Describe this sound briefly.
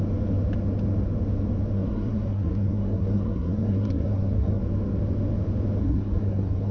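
Let L-410 Turbolet's twin turboprop engines and propellers running steadily during the landing roll, heard from inside the cockpit.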